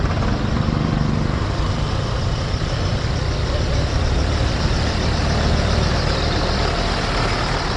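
Diesel engines of farm tractors running as the tractors drive past in a slow procession, a steady low engine note throughout.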